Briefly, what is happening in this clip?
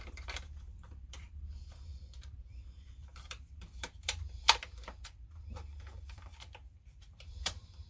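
Irregular small clicks, taps and clinks of hand tools and parts as a Stihl 026 chainsaw is worked on by hand.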